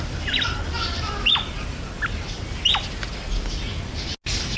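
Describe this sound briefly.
Female quail calling.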